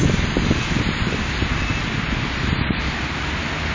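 Wind rumbling on the microphone outdoors, with a few soft low thumps in the first second and again about three seconds in.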